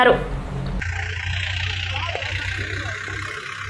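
A voice-over ends in the first moments, and about a second in the sound cuts to faint outdoor field ambience: a steady hiss over a low hum, with scattered faint sounds.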